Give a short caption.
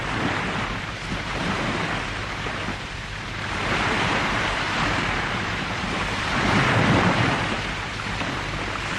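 Ocean surf breaking on a beach: a steady rush of water noise that swells and ebbs as each wave comes in.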